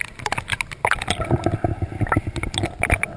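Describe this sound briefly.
Water gurgling and sloshing around a GoPro's waterproof housing at the surface.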